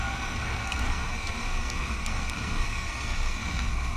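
Motorcycle riding along at steady speed: wind buffeting the microphone as a heavy low rumble, over the engine's steady hum and road noise, with a few light clicks.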